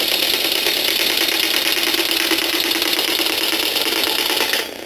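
Battery-powered Lego Technic V8 engine walking robot running: a rapid, even plastic clatter of its motor-driven pistons and legs tapping on a wooden tabletop. The clatter stops sharply near the end.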